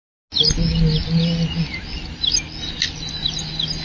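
Birds chirping: many short falling chirps repeating over a faint outdoor background. The sound cuts in about half a second in, and there is a single sharp click about three seconds in.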